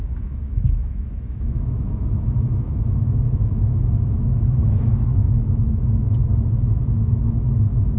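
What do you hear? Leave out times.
A car driving along a road.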